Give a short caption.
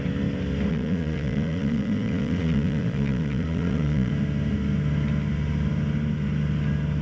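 Motorboat engine running steadily.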